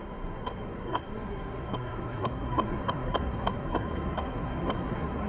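Minelab Equinox 600 metal detector giving short, faint, high blips about twice a second, irregularly spaced, over a steady background hiss.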